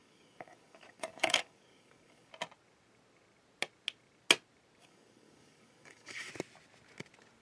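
Sharp plastic clicks and taps as DVD discs are handled and a disc is pressed onto the snap-in centre hub of a plastic DVD case, with a short rustle about two-thirds of the way through.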